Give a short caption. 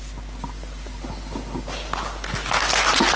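Audience applauding: a moment of near silence.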